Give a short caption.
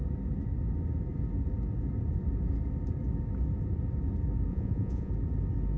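Airbus A320neo's CFM LEAP-1A turbofan engines heard from inside the cabin.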